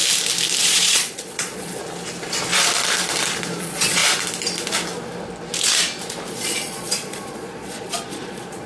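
Dry spaghetti snapping and rustling as a bundle is broken and dropped into a pot of boiling water: a long crackle at the start, then three shorter snaps about a second and a half apart.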